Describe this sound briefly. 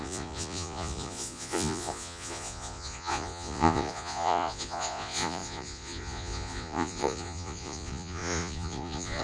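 Goat kids suckling from bottle nipples on a multi-bottle feeder rack: irregular wet sucking, slurping and smacking clicks.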